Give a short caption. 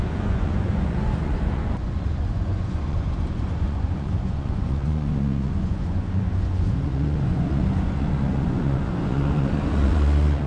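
Road traffic on a busy street: cars and motorbikes running past in a steady low rumble. The sound changes abruptly a few times.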